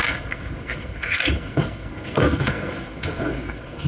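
Scissors snipping through folded paper: a quick run of short snips at the start, then a few single snips.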